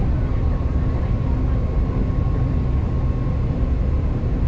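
Hanshin Main Line electric train running, heard from inside the car: a steady, loud low rumble with a thin, steady whine above it.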